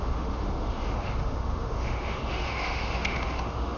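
Outdoor ambience with a steady low rumble, and a bird calling a few times in the middle.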